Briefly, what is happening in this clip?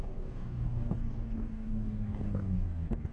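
Toyota 86's flat-four engine pulling steadily under load on track, heard from inside the cabin over wind and road noise.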